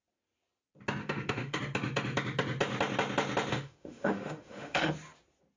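Steel hammer rapidly tapping a deep socket to drive a 6201 ball bearing into the hub of a wooden belt-grinder wheel, about six light metallic taps a second, then a few heavier separate blows near the end to seat the bearing.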